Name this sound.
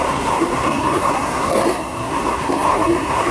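bandsaw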